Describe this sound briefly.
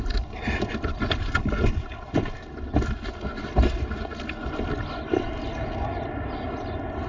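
FPV racing quadcopter in flight, heard through its onboard camera: steady motor whine over rushing wind, with frequent short knocks and crackles.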